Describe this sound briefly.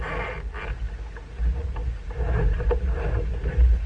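Wind buffeting the microphone of a camera mounted on a Musto Skiff, over the rush of water along the hull as the boat sails through chop. Scattered clicks and knocks come from the rigging and fittings while the gennaker is handled.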